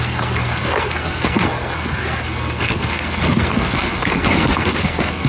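Shallow stream running over stones, with scattered knocks and clatters from feet on the rocks and a loaded bicycle being walked across the ford, busier in the second half.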